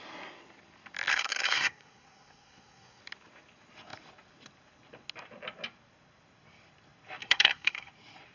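Handling and tool noises in a car's engine bay. A brief rustling burst comes about a second in, then scattered light clicks, and near the end a quick cluster of sharp metallic clicks and clinks.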